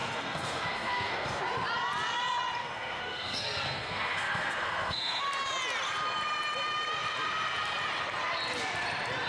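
Sneakers squeaking on a hardwood court and volleyballs being struck during a rally, with a sharp hit about four and a half seconds in, over a steady din of voices echoing in a large hall where several matches are being played.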